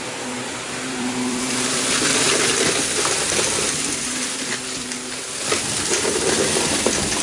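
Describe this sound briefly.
Shark upright vacuum cleaner running over carpet, sucking up a mess of small plastic pieces, sequins and glitter that rattle and crackle up through it into the dust cup. The steady motor hum sits under a rattling hiss that swells several times as the head passes over the thicker piles.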